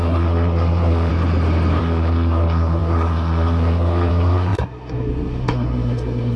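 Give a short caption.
International Farmall 656 tractor's engine running under way.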